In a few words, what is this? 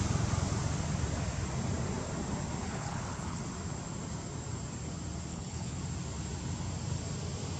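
traffic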